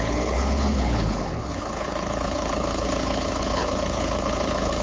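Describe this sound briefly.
2006 Volkswagen Jetta 1.9 TDI diesel with a muffler- and resonator-delete catback exhaust, driving up and pulling in close.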